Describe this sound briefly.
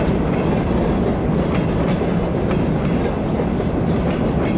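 Twin-section 2M62U diesel locomotive rolling past, its diesel engines running while its wheels clatter over the rail joints in a steady clickety-clack.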